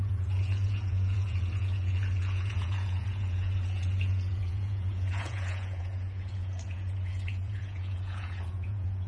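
Water trickling and splashing in a koi pond over a steady low hum, with a stronger splash a little after five seconds in.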